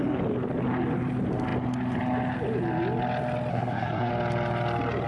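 Twin radial piston engines of a Beechcraft 18 in flight, a steady propeller drone of several tones as it flies past.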